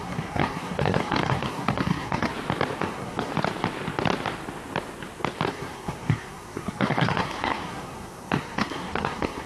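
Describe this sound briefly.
Professional aerial fireworks display.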